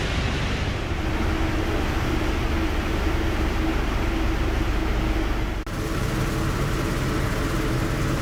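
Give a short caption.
Auto shredder residue processing line running: a loud, steady industrial machine noise from the conveyors, separators and air-handling equipment.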